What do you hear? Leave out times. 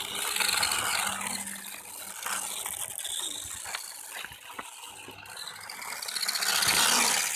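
Toy radio-controlled Audi R8 and Porsche 911 model cars driving on rough asphalt: small electric motors and plastic gears whirring, with a gritty rattle of tyres on the stones. The sound swells loud several times as a car passes close by.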